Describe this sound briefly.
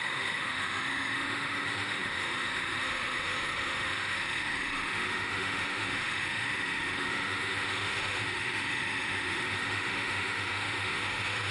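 Triumph Street Triple's 675 cc inline-three engine at racing speed with wind rush, heard from the bike.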